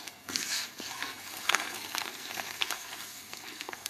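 A bare hand mixing a runny liquid mixture of melted butter, water and vinegar in a plastic bowl: irregular wet swishes and splashes.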